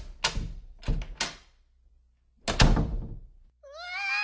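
A door being banged: several sharp thumps, the loudest a double thump about three seconds in. Near the end a high, held vocal squeal begins, rising briefly before levelling off.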